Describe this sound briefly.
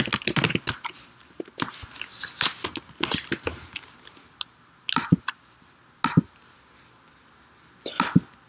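Typing on a computer keyboard: a fast run of keystrokes.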